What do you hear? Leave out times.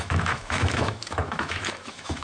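A Shih Tzu's paws and body bumping on a hard floor and steps as it moves about.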